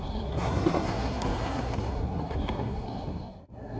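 Outdoor wind noise rumbling on the microphone, with rustling vegetation and a few faint high chirps. The sound drops out abruptly for a moment near the end.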